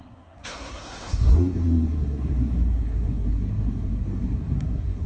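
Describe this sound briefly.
BMW E39 M5's S62 V8 engine starting.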